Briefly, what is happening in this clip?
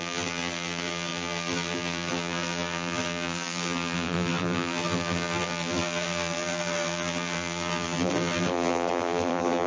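Small gasoline engine of a walk-behind motorized shed mover running steadily as it drives a shed across grass.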